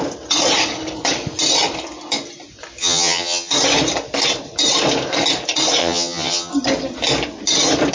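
A metal spatula scrapes and clatters against a metal kadhai, stirring pieces of cinnamon bark frying in a little oil. The strokes come about twice a second, with a short lull around two and a half seconds in.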